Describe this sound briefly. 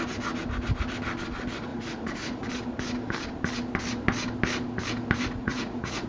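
Hand card scraper pushed in rapid strokes across a wooden panel, scraping dried epoxy fill flush and taking off fine shavings.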